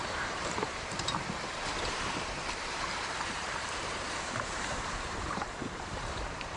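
Steady wind buffeting the microphone over water lapping and splashing around a jet ski, with a few faint ticks.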